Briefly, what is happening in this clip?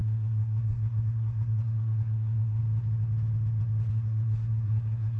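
Polaris snowmobile engine idling steadily.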